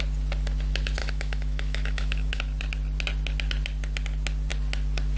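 Fingers and nails tapping and scratching on small canvas boards as they are handled, in quick runs of light taps.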